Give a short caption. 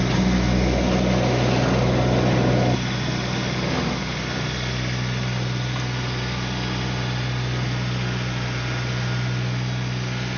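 Kubota BX1850 compact tractor's three-cylinder diesel engine running steadily.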